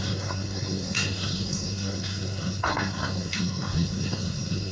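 A person eating rice by hand, with soft chewing and a few short, sharp mouth clicks over a steady low hum.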